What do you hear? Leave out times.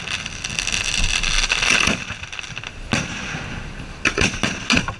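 Fireworks aerial shells fired from racks of mortar tubes, hand-lit with a road flare: a quick, uneven run of sharp bangs, some single and some in close clusters, over a steady hiss.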